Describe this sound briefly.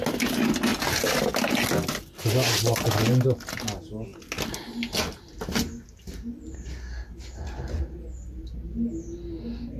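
Water running down a plastic downpipe and out onto ice packed in a drain gully, run through to melt the ice.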